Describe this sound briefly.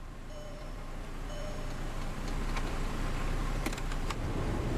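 Heater blower fan of a 2004 VW Jetta running loud.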